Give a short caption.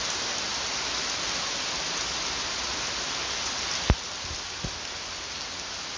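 Steady rain falling, an even hiss.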